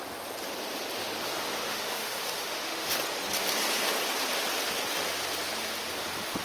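Sea surf washing and foaming among low shoreline rocks: a steady rush of water, with a couple of small clicks.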